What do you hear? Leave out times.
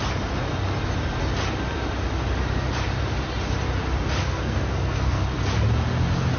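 Toyota Crown Royal's 3.0-litre V6 idling steadily through an aftermarket dual exhaust, a low, even hum.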